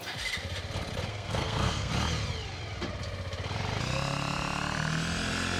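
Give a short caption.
The motorcycle engine of a homemade three-wheeler is started and run.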